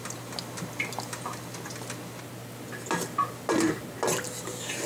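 Wooden spatula stirring a tomato-sauce beef stew in a metal pan, with a few sharp scrapes and knocks against the pan about three to four seconds in, over faint liquid simmering.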